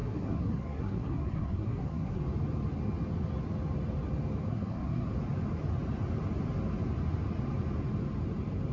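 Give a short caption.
Cabin noise of a Bombardier CRJ-900 regional jet in descent: the steady rush of airflow and the rear-mounted jet engines.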